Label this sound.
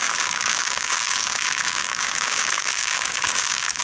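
towel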